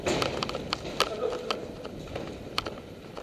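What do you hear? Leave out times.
Footsteps and gear rustle of an airsoft player moving quickly over a concrete floor, with scattered sharp clicks throughout.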